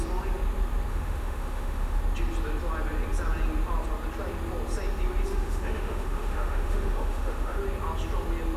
Bagnall Way, Reading, UK - Reading Railway Station
Early morning meditation at the eastern end of Reading railway station whilst waiting for a train. The ticking over of the train engine behind me masks more distant sounds, interrupted by male and automated female announcements, the metallic chirping and ringing of rails as a freight train slowly passes, pressure bursts and doors opening and closing. (Tascam DR-05 with binaural PM-01s)
6 October 2017